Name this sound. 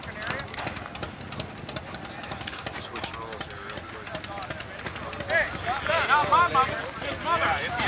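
voices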